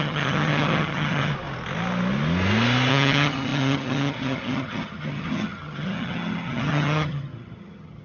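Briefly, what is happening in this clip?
Off-road buggy engine revving up and down hard as it claws up a steep sandy bank.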